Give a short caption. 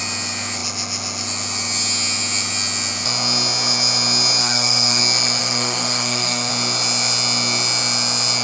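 Handheld rotary tool spinning a thin non-reinforced abrasive cutoff wheel, grinding relief into a steel lathe tool bit held in a vise.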